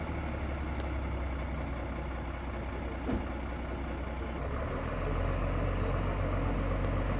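Heavy diesel truck engine idling steadily close by, its low hum stepping up in level about five seconds in, with a brief knock about three seconds in.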